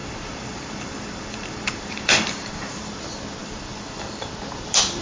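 Two sharp plastic clicks about two and a half seconds apart, with a faint tick just before the first: RJ45 Ethernet plugs and a PoE adapter being handled and clicked into their jacks.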